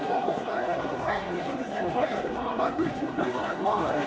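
Crowd of spectators talking and shouting, many voices overlapping in a large hall.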